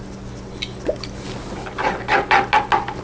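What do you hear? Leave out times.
Hot sauce squirted from a squeeze bottle into a plastic bowl of melted butter and mayonnaise: scattered drips and splats.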